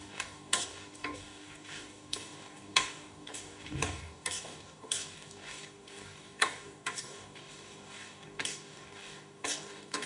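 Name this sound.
stir-frying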